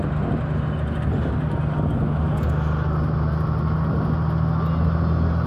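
Bus engine running steadily under way, with road noise, heard from inside the cabin.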